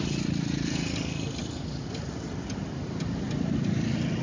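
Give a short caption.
Street traffic ambience: a steady low hum of passing vehicles.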